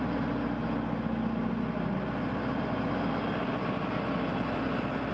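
JCB backhoe loader's diesel engine running steadily as the machine drives forward.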